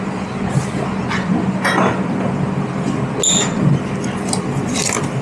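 Barista's work at an espresso bar: scattered light clicks and knocks of cups and tools over a steady low hum, with one sharp ringing clink about three seconds in.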